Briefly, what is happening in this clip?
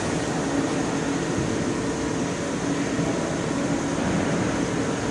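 Steady hum of workshop machinery with a few held tones.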